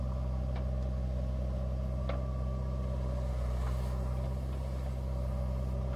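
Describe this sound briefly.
Diesel engine of a JCB 3DX backhoe loader running steadily while it digs and swings soil, with a few sharp knocks scattered through.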